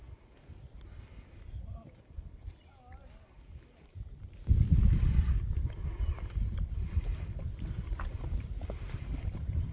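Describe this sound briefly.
Wind buffeting the microphone.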